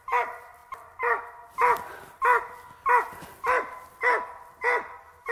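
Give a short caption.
Squirrel dog barking treed at the base of a tree.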